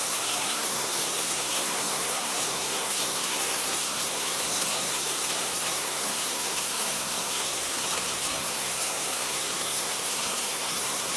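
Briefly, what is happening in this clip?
Light rain falling steadily: an even hiss with the faint patter of individual drops.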